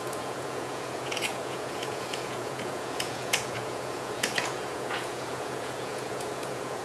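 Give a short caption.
Scattered light clicks and taps of a small screwdriver and metal parts on a Vivitar V4000S 35mm SLR camera body as it is screwed back together, at irregular intervals.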